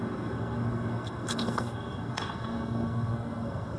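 Steady low background hum, with two sharp clicks about half a second apart near the middle.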